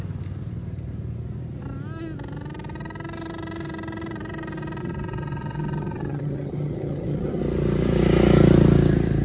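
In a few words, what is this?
vehicle engine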